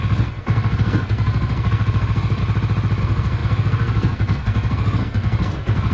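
Honda XR650L's air-cooled single-cylinder four-stroke engine running on choke with a steady pulsing beat, stumbling briefly about half a second in and again near the end, then dying. It runs poorly on stale fuel, the carburettor fouled and the bike unwilling to rev.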